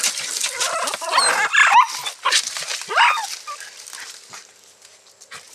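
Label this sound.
dog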